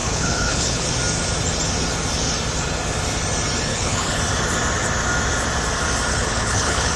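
Steady low vehicle rumble with hiss, unbroken throughout, with a faint rising whine about halfway through.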